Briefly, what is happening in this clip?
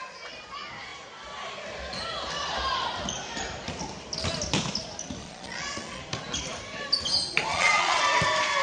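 Basketballs bouncing on a hardwood gym floor during a game, with a chatter of voices echoing around the hall.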